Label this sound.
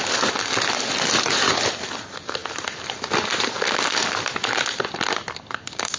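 plastic bag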